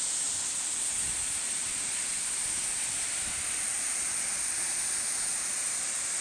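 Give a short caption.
Waterfall pouring over a rock ledge into a pool.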